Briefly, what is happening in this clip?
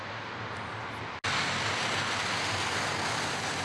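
Lockheed L-1049 Super Constellation's four Wright R-3350 radial piston engines and propellers running at power during a ground roll, a loud, steady noise with a low drone.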